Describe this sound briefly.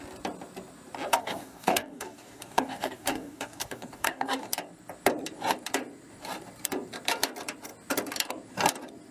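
Tin snips cutting and trimming the thin aluminium gutter bottom for a downspout outlet.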